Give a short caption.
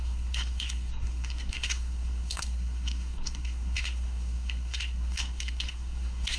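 Computer keyboard keys tapped irregularly, a scattered series of short clicks, over a steady low electrical hum.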